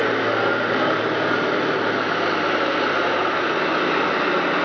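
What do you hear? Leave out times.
Diesel farm tractor engine running at full throttle under heavy load while pulling a weight-transfer sled, a loud steady drone. The thick black smoke from the stack shows the engine working flat out.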